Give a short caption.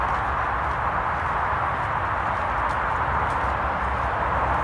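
Footsteps of a person walking on a grassy path, over a steady background rumble and hiss.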